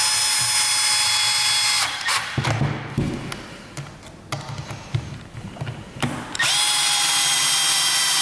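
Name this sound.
cordless drill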